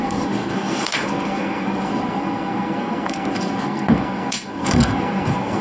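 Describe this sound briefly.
Hard plastic snapping and clicking as the back shell of an OtterBox Defender case is pressed and clipped onto a phone. About six sharp clicks come at uneven intervals, two of them in quick succession.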